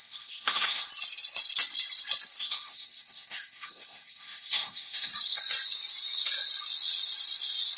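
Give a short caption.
Hot oil sizzling in a frying pan as round tomato slices fry in it: a steady hiss with scattered spattering crackles.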